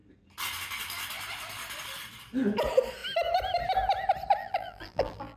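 A rattle ball shaken for about two seconds, its loose insides making a fast, hissing rattle. Then an Amazon parrot cackles in a quick run of rising-and-falling notes.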